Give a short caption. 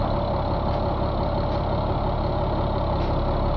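A 2000 Caterpillar 3126 inline-six diesel engine is started.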